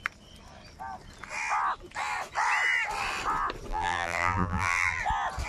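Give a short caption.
A large flock of house crows cawing loudly, many calls overlapping in a constant, harsh chorus with brief lulls, as the birds squabble over food.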